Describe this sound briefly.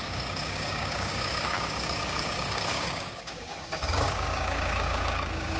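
A heavy diesel vehicle engine running.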